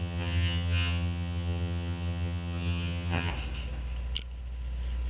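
Steady low electrical hum picked up by a webcam microphone, pulsing rapidly for the first four seconds, with faint rustling and a sharp click about four and a half seconds in.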